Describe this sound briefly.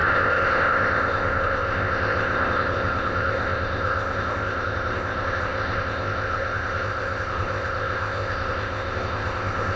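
Paramotor engine and propeller running steadily at a constant cruise throttle in flight, an even drone that neither rises nor falls.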